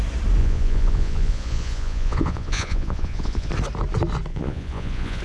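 Mazda vehicle's engine running with a steady low rumble, heard from inside the cab. Scattered knocks and clatters start about two seconds in.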